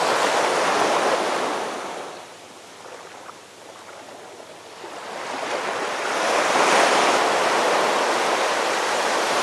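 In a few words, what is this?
rushing noise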